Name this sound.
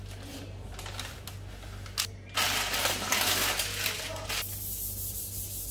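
fondant smoother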